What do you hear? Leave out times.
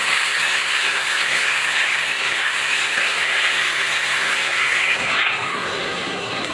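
Potato and raw papaya pieces sizzling in hot oil in a kadai, turned with a metal spatula that clicks and scrapes against the pan a few times.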